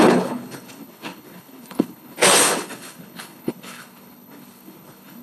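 Handling noise: a loud rustling clatter at the start and a sharper knock about two and a half seconds later, with a few faint clicks between and a faint steady hum underneath.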